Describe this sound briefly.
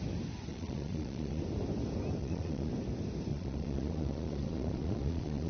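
Steady wind rumble on the microphone over the wash of waves breaking on a sandy beach, with faint distant voices.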